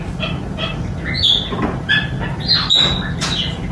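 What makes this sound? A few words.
monkey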